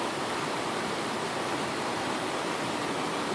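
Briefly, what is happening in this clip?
Steady rushing water of a waterfall, an even, unbroken wash of noise.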